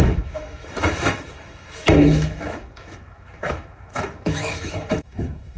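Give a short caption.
A heavy 6x6 pressure-treated timber being manhandled into place as a barn wall sill, knocking and thudding against the ground and the wall framing in irregular heavy thumps.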